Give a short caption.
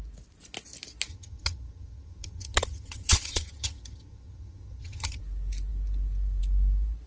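Small plastic bags of diamond-painting drills being handled and sorted, crinkling in irregular bursts with sharp clicks.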